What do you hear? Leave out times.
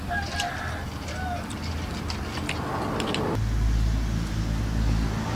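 A rooster crowing in the background over a few light clicks of utensils.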